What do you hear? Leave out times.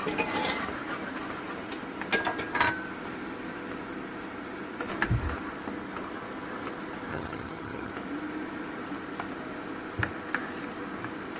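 Kitchen utensil sounds: scattered clinks and clanks of metal utensils against pots over a steady background hiss.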